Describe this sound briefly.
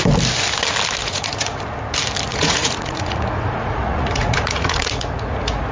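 Kitchen handling sounds: first clicks and knocks of packaging being set down.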